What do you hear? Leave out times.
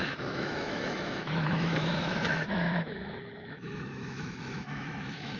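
JCB backhoe loader's diesel engine running while it works.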